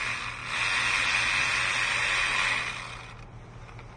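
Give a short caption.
Cordless power ratchet with a small socket whirring as it spins out throttle body bolts.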